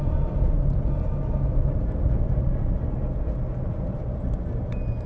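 APtrikes125 mini jeep driving at a steady pace: a steady engine and road rumble heard from the open driver's seat.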